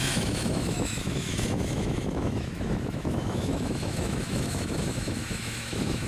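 Small gasoline engine of a mini power tiller running steadily.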